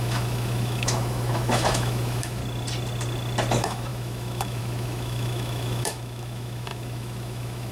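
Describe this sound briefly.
Small, irregular metallic clicks and scrapes of a lock pick working the pins of a Medeco Biaxial lock cylinder under tension, with a few sharper clicks.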